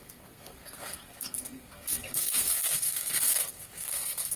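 Close-up mukbang eating sounds: a run of crisp crunching and crinkling bursts beginning about two seconds in and lasting about a second and a half, as food is chewed and picked from the foil-lined tray.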